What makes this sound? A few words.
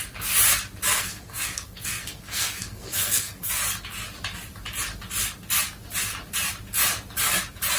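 razor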